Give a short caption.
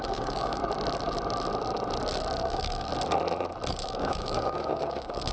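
Yamaha XJ6's inline-four engine running at low revs as the motorcycle rolls slowly and slows down, under steady wind noise on the microphone.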